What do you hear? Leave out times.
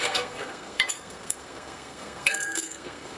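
Metal clinks, taps and rattles as coax jumper cables are worked loose from the CB-style coax connectors on metal RF filter canisters mounted on an aluminium rack panel. The small knocks come in scattered clusters, each with a brief high metallic ring.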